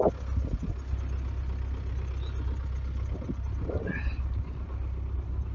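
MTZ-80 tractor's diesel engine running with a steady low drone, heard from inside the cab as it drives. A single loud clunk right at the start.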